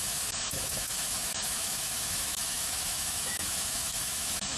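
Steak strips frying in a nonstick pan: a steady sizzle, with a few light clicks in the first second.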